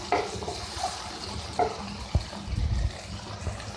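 Chopped onion and tomato sizzling in hot oil in a non-stick wok, a steady hiss, with a few knocks and scrapes of a spatula against the pan as it is stirred.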